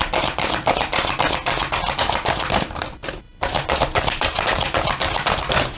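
A deck of tarot cards being shuffled by hand: a fast run of card slaps and riffling clicks, pausing briefly about midway.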